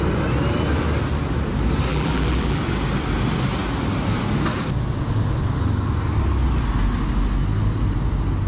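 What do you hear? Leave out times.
Road traffic with single-deck buses and cars passing at a junction.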